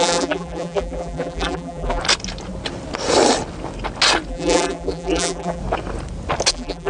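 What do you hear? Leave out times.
A person slurping and chewing chewy yellow noodles coated in a thick, sticky chili sauce. There is a run of short, wet slurps at irregular intervals, with quieter chewing between them.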